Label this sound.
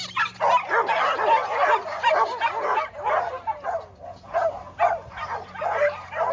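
dog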